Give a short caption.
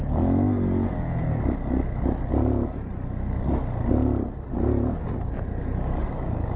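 Four-stroke dirt bike engine running as the bike is ridden along a rough, sandy trail, with wind buffeting the microphone in uneven gusts. Scattered knocks and rattles come from the bike going over bumps.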